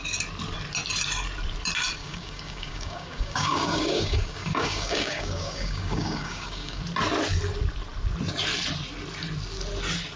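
A spatula stirring chicken pieces through masala in a metal kadai, in irregular scraping strokes with a few sharp knocks against the pan, over a faint frying sizzle.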